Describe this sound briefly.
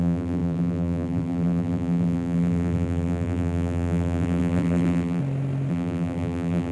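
Aerobatic biplane's piston engine and propeller heard from inside the cockpit, a loud steady drone at constant power through aerobatic manoeuvres.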